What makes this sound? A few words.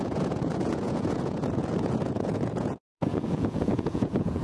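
vehicle wind noise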